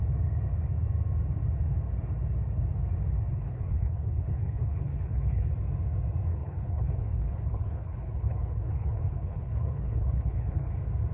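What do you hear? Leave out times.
Dubai Metro train running along an elevated track, heard from inside the carriage: a steady low rumble of wheels and running gear that does not change.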